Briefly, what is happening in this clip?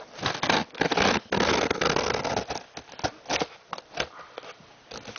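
A cardboard shipping box being opened and its crumpled packing material rustled and crinkled by hand, with many sharp crackles and handling knocks.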